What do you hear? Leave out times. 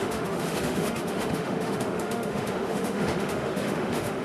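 City transit bus heard from inside while moving: steady engine and road noise, with a fast, irregular rattle of loose interior panels and windows.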